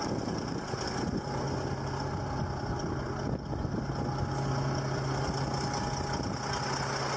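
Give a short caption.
Heavy-truck diesel engine idling steadily, with a thin steady whine above the engine's low drone.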